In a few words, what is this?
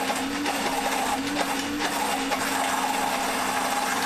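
blender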